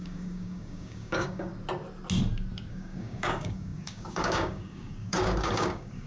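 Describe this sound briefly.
A kitchen knife knocking on a wooden cutting board while vegetables are sliced.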